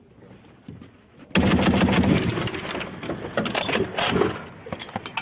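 M2 .50-calibre heavy machine gun firing a burst that starts suddenly about one and a half seconds in and lasts about a second and a half, followed by several shorter separate bangs.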